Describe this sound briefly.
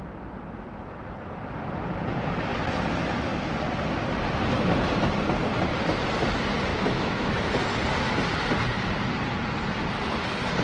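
Road and tyre noise of a car driving, heard from inside the cabin.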